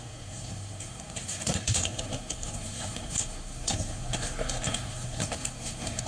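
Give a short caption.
Scattered small metal clicks and taps of a screwdriver and hand tools on a chainsaw's engine housing as a screw is driven in.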